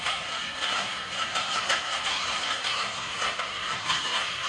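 Overhead electric hoist running steadily, with a continuous fine mechanical rattle.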